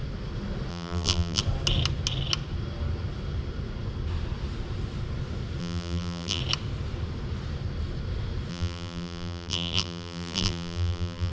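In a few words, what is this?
robot gripper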